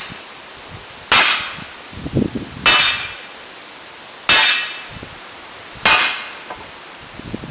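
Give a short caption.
Hammer blows on a red-hot steel greatsword blade laid on a round steel anvil block, each strike ringing briefly.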